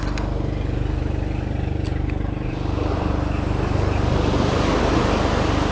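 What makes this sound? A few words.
engine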